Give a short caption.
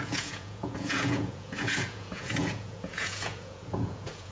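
Hands rubbing and wiping: dough being worked off the fingers in an enamel bowl and loose flour brushed across a kitchen countertop, in irregular scraping strokes.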